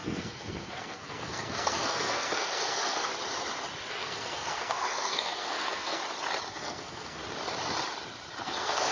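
Skis hissing and scraping over groomed, packed snow during a descent, mixed with wind rushing on the microphone. The steady wash swells and fades in slow waves.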